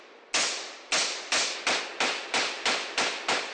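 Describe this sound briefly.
AR-15 rifle firing semi-automatic: two single shots.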